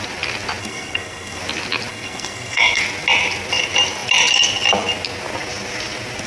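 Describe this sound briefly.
Metal knife and fork clinking and scraping against a plate as they cut into a sauced chicken drumstick: a few faint ticks.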